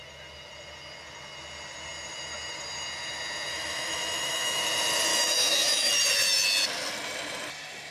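12 V car starter motor over-volted to 24 V, driving an electric bike: a high-pitched motor whine that grows steadily louder as the bike comes closer, dips a little in pitch at its loudest, then drops away suddenly near the end.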